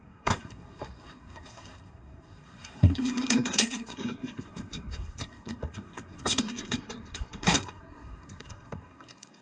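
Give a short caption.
Dry tree branches being chopped and snapped with a hatchet: sharp knocks and cracks.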